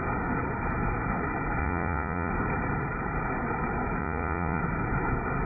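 Floodwater rushing over a small rock-ledge waterfall into a swollen creek, a steady low rush. The audio is slowed down with the slow-motion footage, so it sounds deep and muffled.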